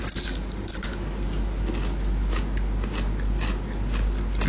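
A person biting and chewing something crunchy close to the microphone: a few sharp crunches in the first second, then softer, scattered chewing crackles.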